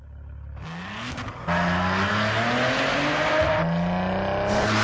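Car engine accelerating: its pitch climbs steadily, drops once about four seconds in, then climbs again.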